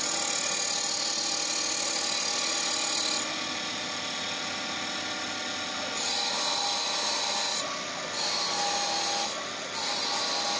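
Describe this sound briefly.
CNC wood-turning bead-making lathe running, its spindle whine and the cutters and drill bit cutting into a spinning wooden blank.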